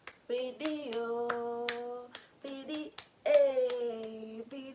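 A woman singing long, drawn-out notes while clapping her hands, the claps falling irregularly between and over the notes; the longest note, about three and a half seconds in, slides slowly downward.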